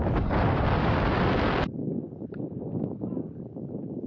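Wind buffeting the microphone of a camera carried by a skier on a fast powder run, with the skis hissing through the snow. The rush is loud and cuts off suddenly just under two seconds in, leaving a quieter, lower rustle.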